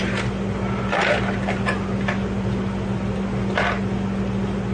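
A few light clicks and taps as a thin metal tool and small rotary-tool accessories are handled against a plastic accessory case. The loudest comes about a second in and another near four seconds, over a low steady hum.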